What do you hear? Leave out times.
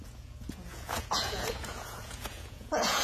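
A person coughing.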